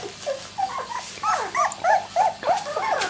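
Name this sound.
puppy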